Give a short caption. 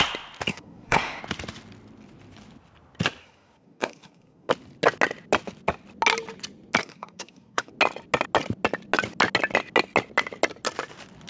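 Small wooden-handled hatchet splitting a log on a chopping stump.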